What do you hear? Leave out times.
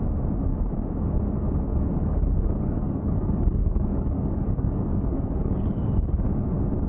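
Steady, low-pitched road and engine noise of a vehicle driving, heard from inside the cabin.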